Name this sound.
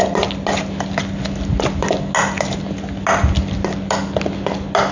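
stirring in bowl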